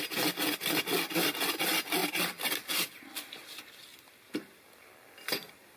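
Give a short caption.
Bow saw cutting through a log.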